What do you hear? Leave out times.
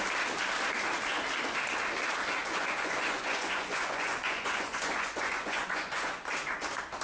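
Audience applauding.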